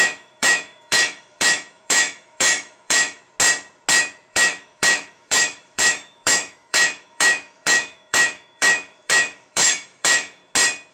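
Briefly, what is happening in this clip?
Hand hammer forging red-hot flat steel bar on an anvil: a few scattered metal clangs first.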